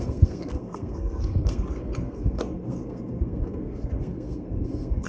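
A man chewing a mouthful of pepperoni pizza, with scattered small mouth clicks.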